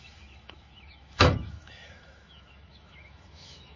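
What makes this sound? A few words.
hatch lid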